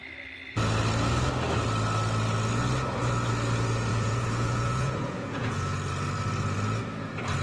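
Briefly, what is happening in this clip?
A diesel tractor engine, on an Eicher 557, running under load as the tractor manoeuvres a loaded tipping trailer.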